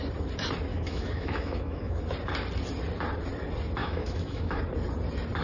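Hydraulic mini stepper working under steady stepping: a faint, regular click or knock from the pedals with each step, a little more than one a second, over a low steady hum.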